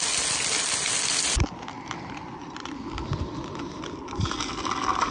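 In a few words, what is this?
baked beans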